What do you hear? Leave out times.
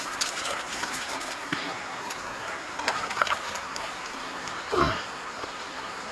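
Stream water running steadily.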